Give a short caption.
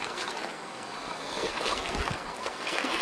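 Shallow, rocky river water running and lapping.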